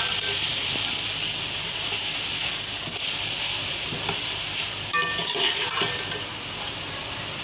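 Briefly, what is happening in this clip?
Chicken and vegetable spring-roll filling sizzling in a metal pot while a metal spoon stirs it, scraping against the pot.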